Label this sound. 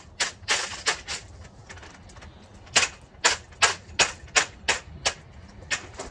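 rake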